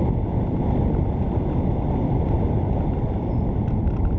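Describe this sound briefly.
Wind rushing over a helmet-mounted camera's microphone as a mountain bike picks up speed downhill, mixed with the rumble of the bike over the dirt trail.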